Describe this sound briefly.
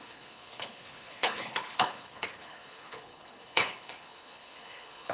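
Corn tortillas sizzling faintly in hot oil in an enamel frying pan, with a fork clicking and scraping against the pan several times.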